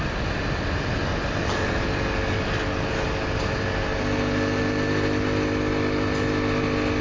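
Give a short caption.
Suzuki Gixxer 250's single-cylinder engine running on the road, heard through heavy wind and road rush.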